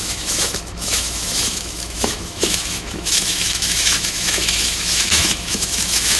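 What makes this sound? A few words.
plastic packaging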